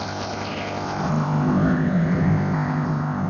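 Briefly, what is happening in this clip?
Motor traffic passing close by on the road.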